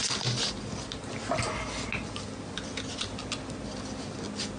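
A clear plastic ruler clacks down onto a cardboard cutting board, followed by faint, scattered small taps and clicks as the ruler and a craft knife are lined up on a strip of paper.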